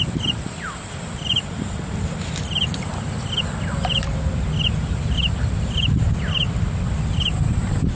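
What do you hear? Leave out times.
Open-air countryside ambience.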